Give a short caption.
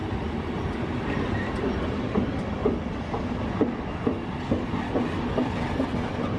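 Trenord passenger coaches rolling past with a steady rumble.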